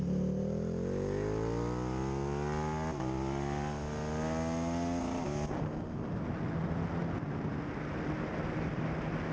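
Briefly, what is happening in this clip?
KTM 1290 Super Duke R's 1301 cc V-twin engine at full racing pace: the revs fall into a corner.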